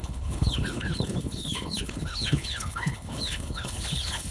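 Young chicks peeping repeatedly: short, high chirps that each fall in pitch, about three or four a second.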